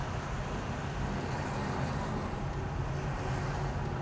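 Steady engine and road noise inside a car's cabin as it creeps along slowly on a wet road in traffic.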